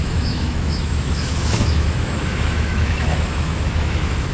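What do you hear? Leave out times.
Outdoor ambience.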